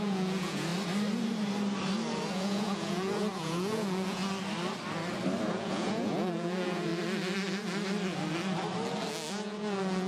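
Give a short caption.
Several 125-class motocross bikes racing past, their engines revving up and down through the gears and overlapping one another throughout.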